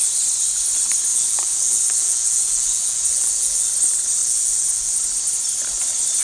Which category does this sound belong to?
Soundscapes > Nature